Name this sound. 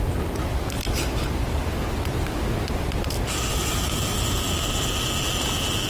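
zoom motor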